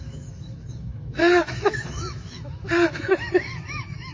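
Short whimpering, baby-like cries in two loud bursts and a run of small rising-and-falling wails, over the steady low rumble of a moving train carriage.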